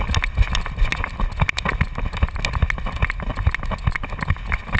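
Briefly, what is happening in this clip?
Rhythmic thumps and knocks from a running dog's strides, picked up through a GoPro Hero 2 strapped to its chest.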